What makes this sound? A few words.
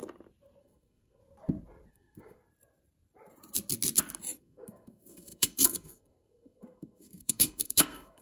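sink tap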